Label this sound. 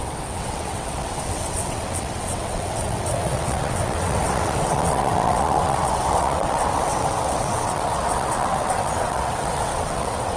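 cricket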